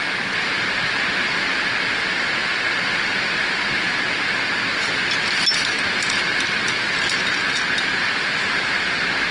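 Climbing hardware on a harness clinking: one sharp metallic click about five and a half seconds in, then a few lighter jingles over the next two seconds, over a steady hiss.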